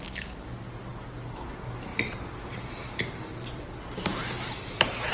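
A person biting into and chewing a piece of soft cream-topped cake, close to a clip-on microphone: wet, squishy chewing with short mouth clicks about every second or so.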